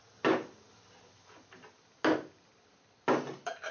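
Three sharp knocks, the last two about a second apart: filled glass mason jars being set down on the tabletop.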